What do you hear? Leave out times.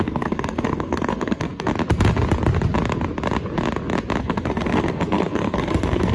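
Aerial fireworks display.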